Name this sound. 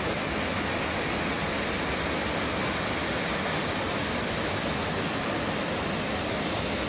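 creek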